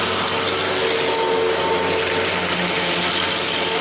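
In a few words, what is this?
vacuum cleaner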